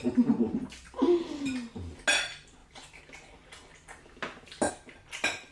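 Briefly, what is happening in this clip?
Metal cutlery clinking and scraping on plates and glass serving dishes during a meal: a few sharp clinks spread through.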